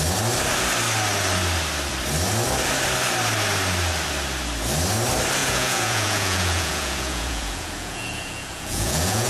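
Skoda Octavia 1.8 TSI's turbocharged four-cylinder engine, fitted with an IS20 turbo, a stainless performance downpipe and a VRS245 twin-outlet exhaust, blipped four times from idle. Each rev rises quickly and falls back slowly to idle. The revs are kept short because the car runs untuned and would go into limp mode.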